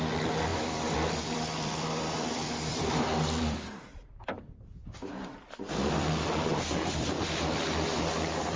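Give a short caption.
Pressure washer running, its motor humming steadily under the hiss of the water jet.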